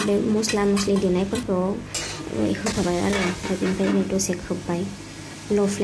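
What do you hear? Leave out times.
Broiler chicken frying in hot oil in an iron wok, sizzling, with a metal spatula stirring and scraping against the pan. A person's voice, rising and falling in pitch, runs over much of it in short stretches.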